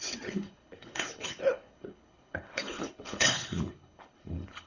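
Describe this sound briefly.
Metal spoon clinking and scraping against a metal bowl while eating, in short irregular clicks with small gaps between them.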